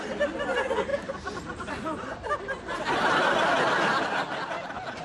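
Audience laughter from many people, swelling again about three seconds in and then fading.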